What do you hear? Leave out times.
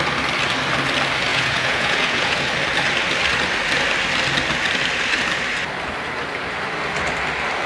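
Hornby OO gauge Class 390 Pendolino model train running along the track.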